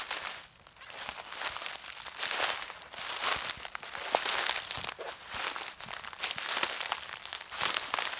Soundscapes > Nature
Steps on dry leaves. Recorded with a Zoom H1essential